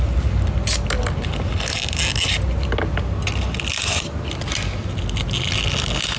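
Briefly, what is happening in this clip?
Dead, dried leaves being pulled and rubbed off succulent rosettes by hand: irregular crisp crackles and scrapes in short bursts.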